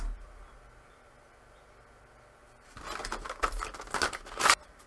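Action-figure box packaging being opened by hand: a short click at the start, then crinkling and tearing rustles from about three seconds in, and a sharp click near the end.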